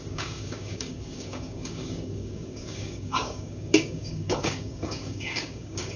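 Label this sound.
parrot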